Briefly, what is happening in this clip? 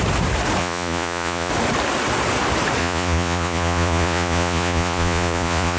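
Steady, even rushing noise.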